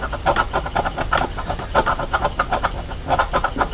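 A red scratcher coin scraping the coating off a $30 Ultimate Millions scratch-off lottery ticket's prize spot in quick, rhythmic back-and-forth strokes, several a second.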